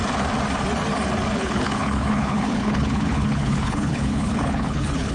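Helicopter running close by, a loud, steady drone of turbine engine and rotor.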